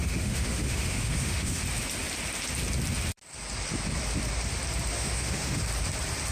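Heavy rain pouring down onto paving stones and puddles, a dense steady hiss with a low rumble beneath it. The sound drops out for a split second about three and a half seconds in at a cut, then carries on.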